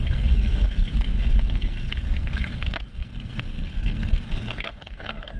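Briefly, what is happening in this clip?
Roller coaster train running fast along its steel track, heard from the front seat: a steady heavy rumble and rattle with many sharp clacks.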